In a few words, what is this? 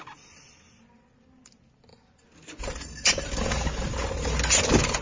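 bird wings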